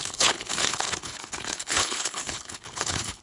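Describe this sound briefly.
Foil baseball-card pack wrapper being torn open and crinkled by hand.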